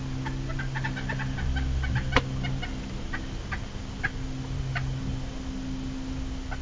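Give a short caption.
Wild turkey calling.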